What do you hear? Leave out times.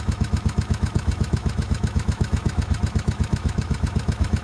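Clinton 700-A1 single-cylinder air-cooled small engine running steadily, its exhaust pulses coming in a fast, even rhythm.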